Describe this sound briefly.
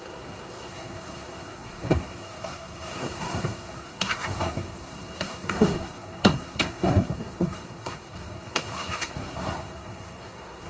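Marinated chunks sizzling in oil with cumin seeds in a pot, a steady hiss.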